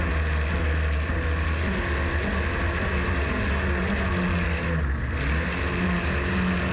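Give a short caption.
Vintage racing hydroplane's engine running at speed, heard from on board with the rush of wind and spray.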